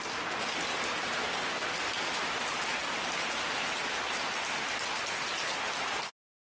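Steady rain falling on open water, a dense even patter that cuts off abruptly about six seconds in.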